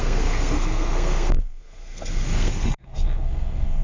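Steady engine and road rumble heard from inside a Hyundai Creta. It turns muffled and quieter about one and a half seconds in, then breaks off abruptly near the three-second mark before the rumble comes back.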